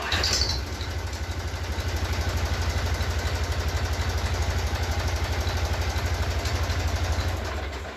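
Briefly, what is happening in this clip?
IHC 423 tractor's diesel engine starting from cold.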